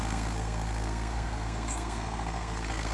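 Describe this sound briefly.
Mahindra 575 XP Plus tractor's four-cylinder diesel engine running steadily at about 1800 rpm in first high while pulling a cultivator, holding its revs under the load without dropping. It fades slowly as the tractor moves away.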